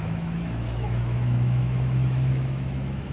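A road vehicle's engine running close by at low speed, its low hum growing louder to a peak about one and a half to two and a half seconds in, then easing off as it passes.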